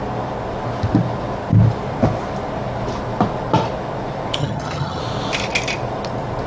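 Small handling sounds at a desk: a few soft knocks, the loudest a dull thump about one and a half seconds in, then light clicks and a brief rustle in the second half.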